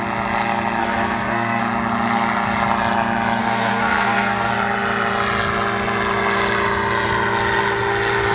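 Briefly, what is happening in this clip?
Paraplane powered paraglider trike's engine and pusher propeller droning as it flies in and overhead, growing steadily louder.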